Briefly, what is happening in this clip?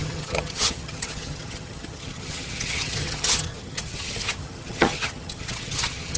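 Paper towel rubbing and rustling as it wipes the last liquid residue out of a small electric melting pot: faint, scattered scratchy swishes.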